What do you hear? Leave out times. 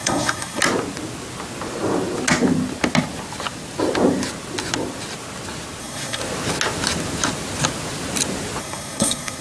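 Irregular clicks, taps and scrapes of plastic and metal parts being handled while an HP Omnibook XT1000s laptop is taken apart.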